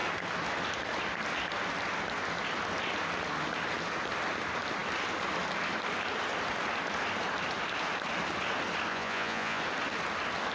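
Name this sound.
applause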